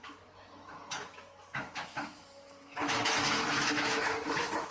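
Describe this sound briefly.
Hydraulic excavator at work.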